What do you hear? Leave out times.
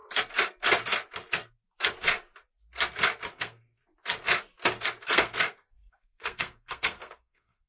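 Clover 810S typewriter being typed on by hand: quick runs of key strikes, the type bars clacking against the paper, in bursts with short pauses between words.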